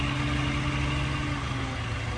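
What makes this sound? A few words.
dump truck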